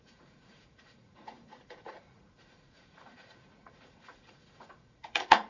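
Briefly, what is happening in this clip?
Shaving brush working lather into a beard and mustache: soft, intermittent scratchy rubbing and rustling.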